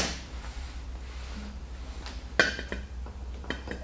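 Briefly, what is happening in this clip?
Scattered clicks and knocks of hands working a motorcycle fuel hose and handling a plastic fuel can.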